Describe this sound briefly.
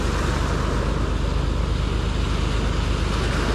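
Sea surf breaking and washing up a beach of rounded pebbles.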